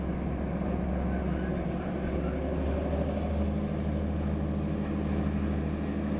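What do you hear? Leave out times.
MÁV M41 diesel-hydraulic locomotive pulling away with a freight train.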